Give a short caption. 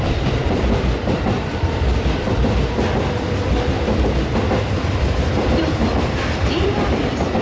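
Commuter electric train running along a station platform: a steady rumble of its wheels on the rails, with a clickety-clack over the track joints.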